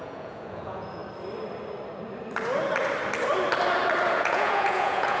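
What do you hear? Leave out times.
Players' and onlookers' voices echoing in a large indoor sports hall.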